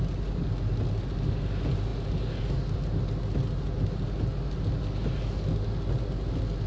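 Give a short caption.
Steady rumble inside a car's cabin driving through heavy rain on a flooded road: low road and tyre noise mixed with rain on the car and spray, with a faint steady hum.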